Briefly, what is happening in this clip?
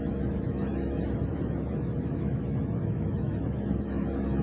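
Motorboat engine running steadily under way, a constant hum with wind and water noise over it.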